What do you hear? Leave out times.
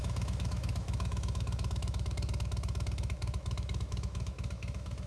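Harley-Davidson FXDF Fat Bob's 1584 cc V-twin engine idling steadily through aftermarket Screaming Eagle exhausts, a loud, low rumble.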